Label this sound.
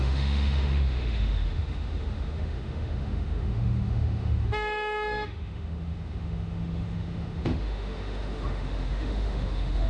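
car horn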